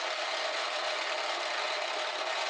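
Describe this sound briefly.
Metal lathe running steadily while its cutting tool turns a taper on a brass workpiece: an even hiss with faint steady whine tones.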